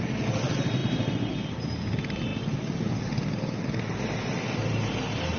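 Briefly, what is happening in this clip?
Cars and a bus driving through flood water on a waterlogged road, their tyres splashing and swishing through the water over steady engine and traffic noise.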